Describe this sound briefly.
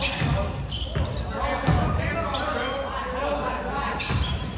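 A basketball bouncing on a hardwood gym floor, with many short knocks throughout, among indistinct voices of players and spectators calling out, echoing in a large gym.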